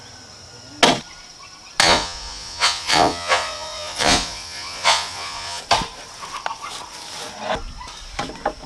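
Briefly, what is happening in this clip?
Small sledgehammer striking the top of a steel rebar stake, driving it down through bamboo poles.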